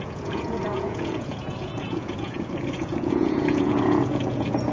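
Battered eggs (kwek-kwek) sizzling in a wok of hot oil, over a steady background of street traffic. The traffic noise grows louder about three seconds in.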